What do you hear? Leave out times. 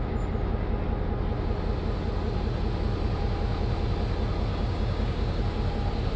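Henschel-built Class M6 diesel-electric locomotive's engine running steadily at low speed with a deep, even drone as it backs onto the carriages for coupling.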